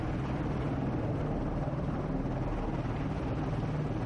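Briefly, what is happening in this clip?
Helicopter engine and rotor running loud and steady close by as the aircraft sets down and sits on the pad.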